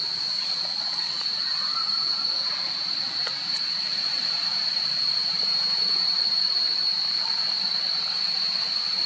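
Steady high-pitched insect drone over a constant rushing background noise.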